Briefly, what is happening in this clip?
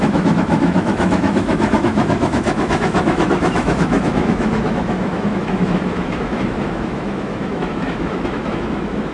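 Steam locomotive hauling a passenger train past, its chimney exhaust beating in a rapid rhythm over the clatter of wheels on the rails.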